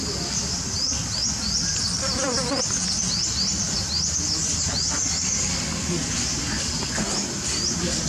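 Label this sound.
chirping animals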